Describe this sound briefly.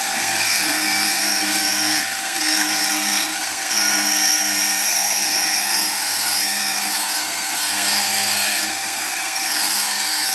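Electric angle grinder running steadily while its disc grinds and cuts tile.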